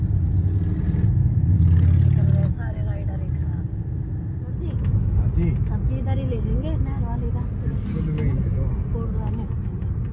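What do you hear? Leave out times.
Car driving on an open road, heard from inside the cabin.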